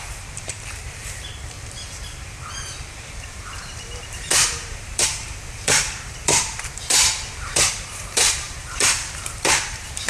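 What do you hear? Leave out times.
Hand blade chopping into a palm tree's top.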